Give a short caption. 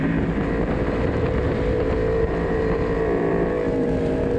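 Four-cylinder naked sportbike engine on a racetrack, heard onboard.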